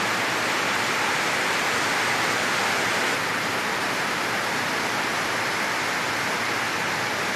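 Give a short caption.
Heavy rain pouring down, a steady, even hiss that holds the same level throughout.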